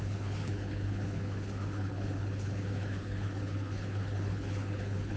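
Commercial kitchen machinery running with a steady low hum, with a few faint light clicks over it.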